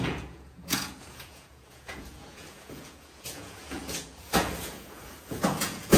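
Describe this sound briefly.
About half a dozen sharp knocks and bumps of a door and flat wooden panels being pushed and handled.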